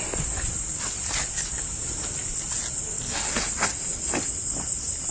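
Crickets chirping in a steady, high continuous trill, with a few soft scuffing footsteps on concrete.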